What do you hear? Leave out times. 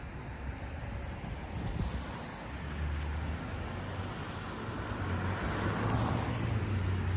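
Road traffic on a wet street: several cars passing one after another, their tyres hissing on the wet tarmac with a low engine rumble, rising and fading.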